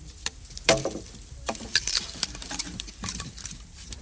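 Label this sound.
firewood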